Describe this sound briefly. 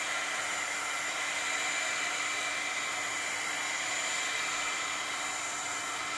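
Embossing heat gun running steadily, blowing hot air over a wet acrylic pour.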